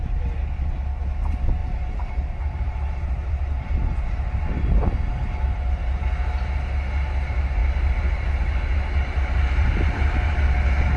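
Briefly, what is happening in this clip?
Diesel-electric locomotive R22 approaching and rolling slowly past, its engine rumble growing steadily louder as it nears.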